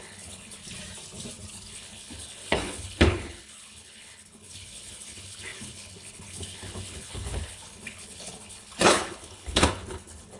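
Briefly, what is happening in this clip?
Tap water running into a kitchen sink while fish is rinsed and cleaned by hand, with small scattered clicks.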